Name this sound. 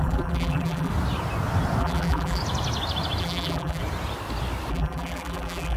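songbird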